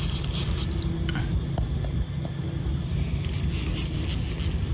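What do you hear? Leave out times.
Fishing reel being cranked as a hooked channel catfish is played on a bent rod.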